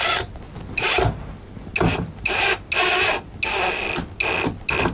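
Metabo SSD 18 LT 200 BL cordless brushless impact driver run in a string of short trigger bursts, about nine in five seconds, each with a high motor whine. It is on a low setting, feathering a small Phillips screw into wood to stop it where wanted.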